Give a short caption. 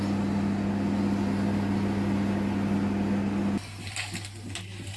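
Steady rushing kitchen noise while a pancake fries in a pan on the hob.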